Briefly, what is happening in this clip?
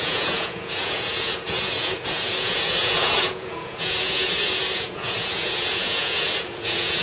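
Airbrush spraying paint in repeated bursts of high hiss.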